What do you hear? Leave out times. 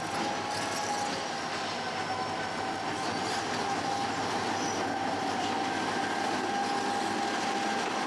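GT22 diesel locomotive moving slowly over curved track and points, its wheel flanges squealing in long, wavering high tones over the running of the engine. It grows louder as it passes close by.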